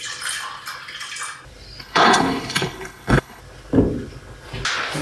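Liquid poured from a coffee carafe into a small saucepan, faint, with three sudden knocks that fade out.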